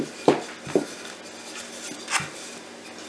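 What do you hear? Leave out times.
Wooden rolling pin rolling out bread dough on a silicone mat, with irregular knocks and clacks as it bumps the wooden table.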